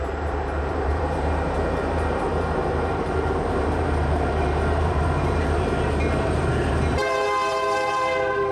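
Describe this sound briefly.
Union Pacific diesel freight train approaching, its low rumble building steadily.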